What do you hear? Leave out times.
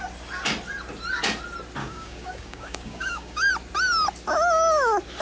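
Great Dane puppy whimpering.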